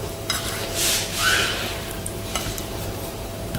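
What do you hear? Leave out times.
Small clicks and taps of hands handling raw sausages on a ceramic plate.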